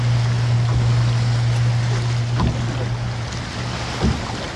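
A boat motor's steady low hum, fading about three and a half seconds in, over wind and water noise, with a few faint knocks.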